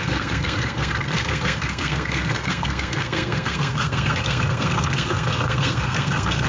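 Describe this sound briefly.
Mid-1990s Whirlpool 7LSR8244FQ1 top-load washer agitating: a steady hum from the motor and transmission, with water and clothes churning around the agitator.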